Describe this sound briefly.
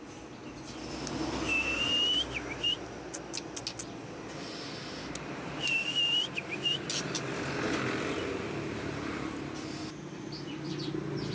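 White-rumped shama singing.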